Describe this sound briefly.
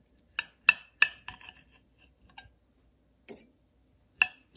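Fork and knife clinking against a ceramic plate while cutting roasted carrot.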